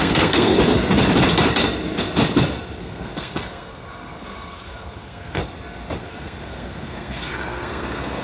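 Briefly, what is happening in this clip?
Kintetsu electric train running past close by over a level crossing, wheels clattering over the rail joints.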